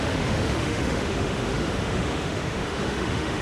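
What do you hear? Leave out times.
Ocean surf washing over and breaking against shoreline rocks: a steady, unbroken rush of water.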